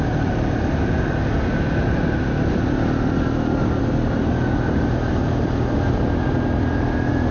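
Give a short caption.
Off-road vehicle's engine running steadily while driving along a dirt trail, with a higher whine that slowly rises and falls.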